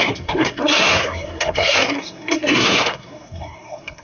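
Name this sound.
egg beater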